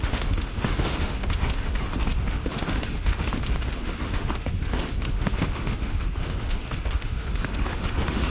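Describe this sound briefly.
A mountain bike descending a rough dirt trail, heard from a camera on the rider. Steady wind buffets the microphone, the tyres roll on dirt, and the bike clatters and knocks over the bumps.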